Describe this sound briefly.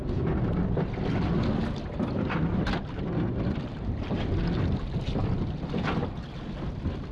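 Seawater pouring and dripping off a wire crab pot full of crabs as it is hauled up out of the water, with scattered knocks of the pot against the boat. Low wind rumble on the microphone underneath.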